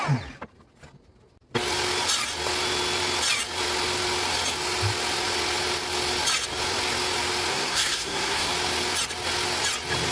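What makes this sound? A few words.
table saw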